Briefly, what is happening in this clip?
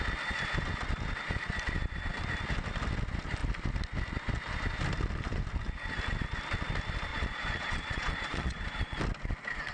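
Axial Deadbolt 1/10-scale RC crawler's electric motor and gearbox whining steadily as it drives over rough grass, with rumble and rattle from the bumpy ground, picked up by a camera mounted on the truck.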